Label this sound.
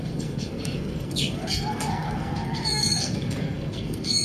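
bird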